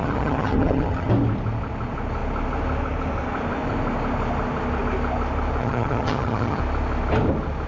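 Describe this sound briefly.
Front-load garbage truck's diesel engine running steadily while it services a dumpster, with several sharp metal bangs and clanks from the dumpster and lift arms during the pickup.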